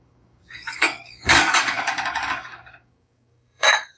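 Metal muffin tin pulled out of the oven over the wire rack: a clank, then about a second of metallic scraping and rattling, and a single sharp clack near the end as the tin is set down.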